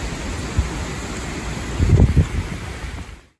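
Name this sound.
wind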